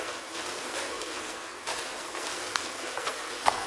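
Soft footsteps and paper rustling at a podium microphone, over a steady hiss of room noise, with a few light knocks scattered through.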